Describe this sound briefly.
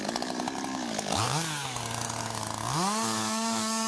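Two-stroke chainsaw cutting through the trunk of a large tree at its base, the engine held at high revs under load and dropping back and climbing again several times as the bar works through the wood.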